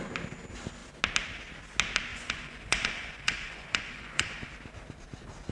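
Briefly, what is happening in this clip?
Chalk tapping and scratching on a blackboard as figures are written.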